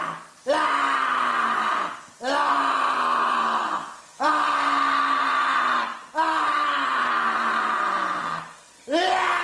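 A voice screaming in long, strained cries that slide down in pitch, a new cry starting about every two seconds.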